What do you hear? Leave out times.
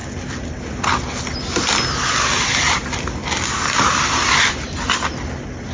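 Hands pressing Shake 'n Bake crumb coating onto chicken drumsticks and scraping loose crumbs across a metal baking sheet: a run of short, gritty scrapes and rustles with the odd tap on the pan.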